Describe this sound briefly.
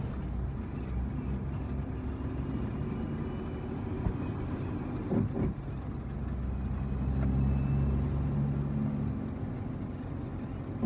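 A heavy truck's diesel engine running, from an International 9300. Its level steps abruptly between loud stretches and quieter ones several times.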